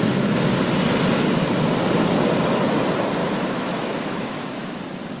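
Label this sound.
ocean surf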